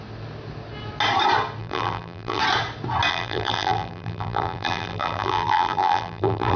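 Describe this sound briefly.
Metal serving spoon clinking and scraping against the cooking pan and a glass bowl as cooked karela is dished out.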